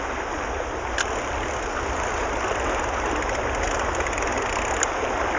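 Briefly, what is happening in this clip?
Fast, turbulent river water rushing steadily through a rocky pool.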